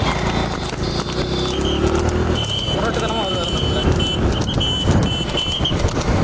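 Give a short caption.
Loud mixed noise of a horse-cart race: a pack of motorcycles running right behind a trotting horse, with voices and the horse's hoofbeats in the mix, and a steady high-pitched whine running through most of it.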